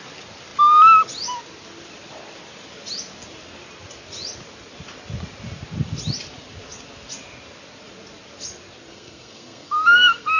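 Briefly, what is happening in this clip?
Birds calling outdoors: many short high chirps scattered throughout.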